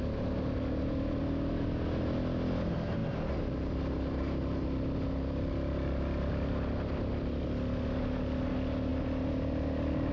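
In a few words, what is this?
motorcycle engine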